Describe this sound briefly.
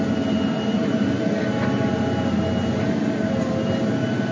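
Volvo 3329FM feller buncher's diesel engine and hydraulics running steadily under load, with a whine over the engine drone that shifts slightly in pitch as the felling head is worked.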